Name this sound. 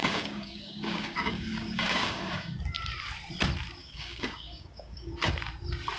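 digging tool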